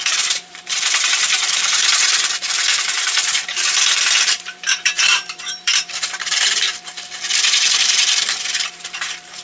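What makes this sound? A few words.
sandpaper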